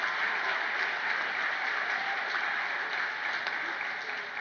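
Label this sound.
applause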